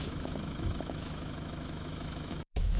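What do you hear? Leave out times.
Motor vehicle running, a steady low engine and road rumble.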